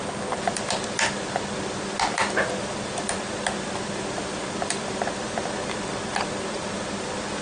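Light, irregular metallic clicks from a lock pick lifting the pins of a Baldwin pin-tumbler cylinder under tension, about a dozen spread over several seconds with a few sharper ones, the pins clicking as they set.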